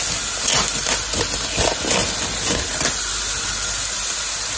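Plastic cling film crackling as it is handled on a glass bowl: several sharp crackles and clicks in the first three seconds, over a faint steady sizzle of onions and curry powder frying in oil.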